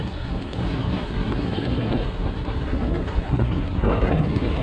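Wind buffeting the microphone of a camera on a moving mountain bike: a loud, steady low rumble with a few scattered clicks.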